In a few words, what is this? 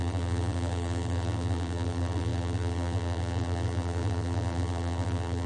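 lathe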